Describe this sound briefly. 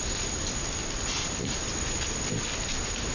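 A steady high-pitched trill of night insects, over scattered rustles and footfalls of wild boar moving on the leaf litter and soil of a wallow.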